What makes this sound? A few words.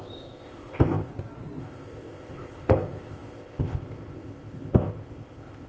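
embroidery needle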